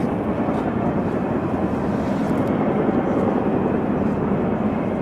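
Steady outdoor rumble of a city street, an even wash of noise with no distinct sounds standing out.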